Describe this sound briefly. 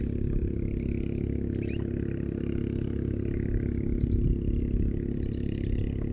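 A motor running steadily, a low even drone with a constant pitch.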